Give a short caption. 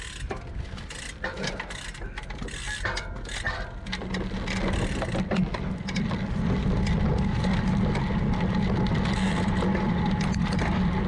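Riding noise of a road bicycle: wind on the microphone and tyre and road rumble.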